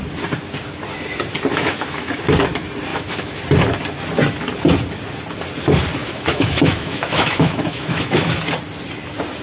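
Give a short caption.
Firewood burning in a clay tandoor oven, crackling with scattered sharp pops and knocks as it is stoked with a stick.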